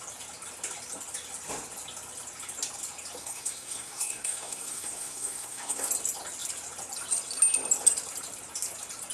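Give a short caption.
Cockatiel moving about its cage: scattered soft clicks and taps.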